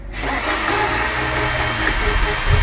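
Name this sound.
cordless drill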